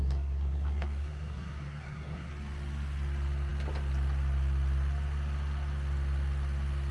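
Compact excavator's diesel engine running steadily, with a few faint knocks, one near the start and one about three and a half seconds in.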